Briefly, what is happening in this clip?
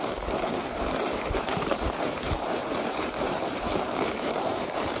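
Horse's hooves thudding irregularly on soft ground over a steady outdoor rush of noise.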